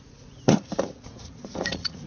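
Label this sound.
impact wrench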